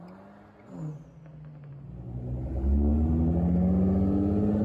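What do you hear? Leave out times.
Car engines revving and accelerating hard as cars pull away one after another, the pitch climbing and dropping again and again.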